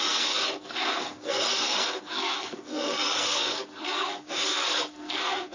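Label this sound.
sanding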